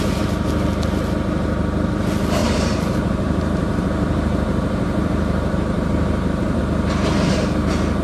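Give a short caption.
Chevrolet Captiva diesel engine idling steadily at warm idle, heard from inside the cabin.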